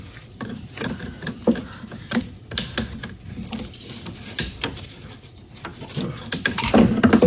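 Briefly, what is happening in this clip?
Pliers and hands working on hoses, clamps and fittings in a truck's engine bay: scattered small clicks, taps and rattles.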